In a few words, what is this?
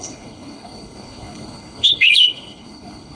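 bulbul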